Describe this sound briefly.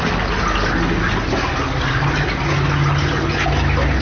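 Spring water trickling and running steadily in an underground stone channel, with a few faint clicks and occasional low rumbles.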